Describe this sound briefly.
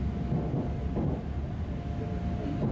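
EP2D electric train heard from inside the car while running.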